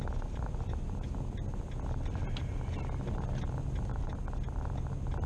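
Steady low rumble of a vehicle's engine and tyres on a snow-covered road, heard from inside the cab, with scattered light clicks and rattles.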